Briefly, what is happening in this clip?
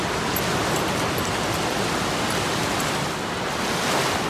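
Small ocean waves washing up on a sandy beach.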